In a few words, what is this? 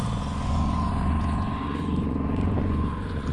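outboard motor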